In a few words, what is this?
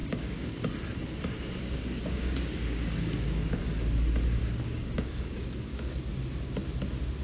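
stylus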